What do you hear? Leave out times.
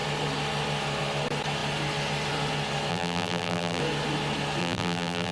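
Film projector running.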